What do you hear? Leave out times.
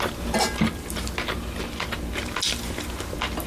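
Cutlery clinking against bowls and dishes during a meal of pork-bone soup, with chewing in between. The clinks come at irregular intervals.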